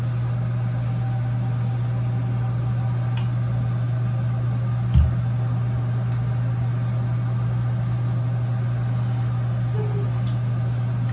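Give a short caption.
Steady low hum of a motor or electrical appliance, unchanging throughout.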